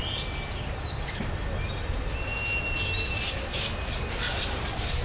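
Birds calling outdoors: thin whistled notes, some held for about a second, with a few chirps and clicks, over faint background noise.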